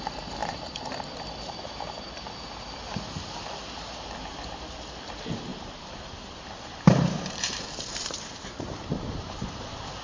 tauwetter at friedrichstraße station
after eight weeks of frost, snow in berlin is finally melting. large amounts of frozen matter have clustered to the rim of the roof of Friedrichstraße station and may fall down at any time. the local firebrigade has set out to climb public buildings and shovel it down to the ground. here we have the deep humming sound of the floes crashing onto the street...
Deutschland, European Union